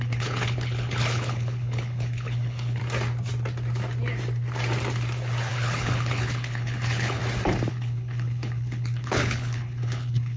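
Plastic crinkling and rustling as a bag is handled, with two sharp knocks, one near seven and a half seconds in and another a couple of seconds later, over a steady low hum.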